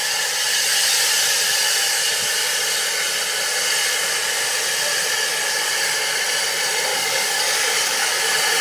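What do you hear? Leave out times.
Narrow-gauge steam locomotive drawing nearer.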